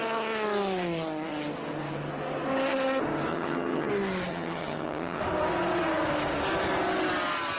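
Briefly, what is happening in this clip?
Endurance race cars passing one after another, their engine notes sweeping down in pitch again and again, several overlapping at times.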